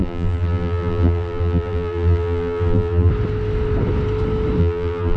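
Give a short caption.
New Holland T7.315 tractor's six-cylinder diesel running under load as it pulls a seven-furrow plough past, with a steady whine over the engine's rumble.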